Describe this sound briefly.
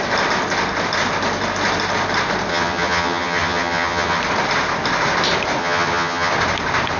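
Steady rain falling: an even hiss with a dense patter of single drops.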